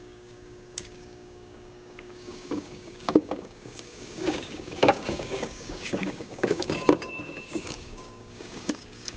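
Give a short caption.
Hand tools and small metal parts being worked as bolts and a bracket are refitted in a car's engine bay.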